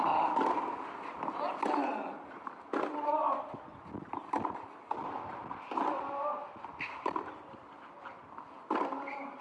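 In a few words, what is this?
tennis ball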